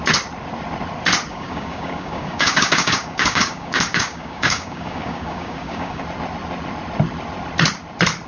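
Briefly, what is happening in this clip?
Pneumatic nail gun driving nails into an MDF speaker-box panel.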